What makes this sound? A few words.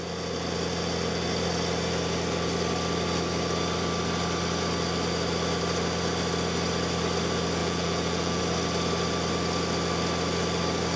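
fire engine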